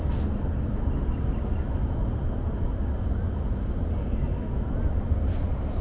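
Outdoor ambience over a forested hillside: a steady low rumble of distant traffic and wind, under a thin, steady high-pitched insect drone.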